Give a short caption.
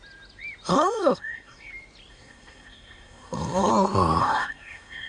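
A Teletubby character's voice making wordless sounds.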